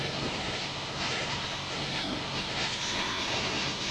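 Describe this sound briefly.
Several GE wide-cab diesel-electric freight locomotives passing close by, their engines running loudly and steadily, with faint steady tones in the noise.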